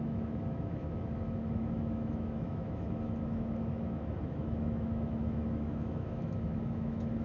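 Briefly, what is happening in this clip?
Airbus A320 jet engines and rushing air heard from inside the passenger cabin during the climb after takeoff: a steady, loud drone with a few held humming tones over it.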